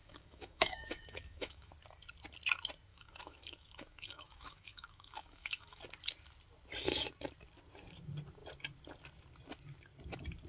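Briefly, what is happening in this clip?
Close-up chewing and crunching of a spoonful of es campur, an iced mixed dessert with milk and jelly, broken by sharp clicks of a metal spoon against a ceramic bowl.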